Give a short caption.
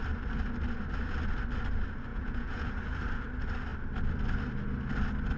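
2014 Ford Mustang GT's straight-piped 5.0-litre V8 exhaust droning at a steady cruise, its pitch nearly constant, with wind and road noise over it.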